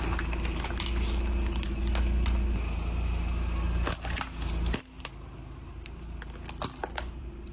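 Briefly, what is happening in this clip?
Car tyre rolling slowly over things on concrete and crushing them, with a low engine rumble underneath: plastic and aluminium crackling and popping, scraping, and squelching jelly.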